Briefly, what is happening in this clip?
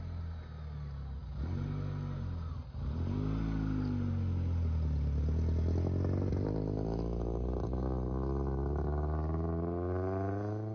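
Rotrex-supercharged Mazda Miata four-cylinder engine under power.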